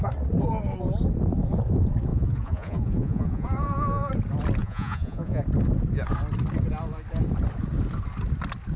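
Wind buffeting an action camera's microphone, a steady, fluctuating low rumble. Muffled voices sit underneath, and a brief wavering vocal call comes about three and a half seconds in.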